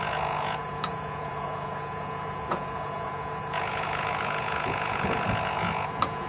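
Small hobby servo in a model railway semaphore signal whirring for about a second at the start as the arm finishes rising, then again for about two seconds as the arm swings back down. Sharp single clicks follow, one after each movement and two more besides.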